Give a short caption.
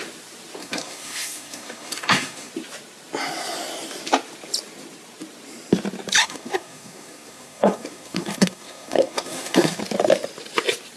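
Handling noises of plastic tarantula containers and packing: a series of separate knocks, taps and rustles as a clear plastic enclosure is lifted, moved and set down on a table.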